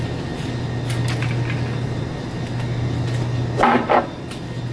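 Steady low hum, then near the end two quick loud knocks about a third of a second apart: the burger platter being handled on the tabletop.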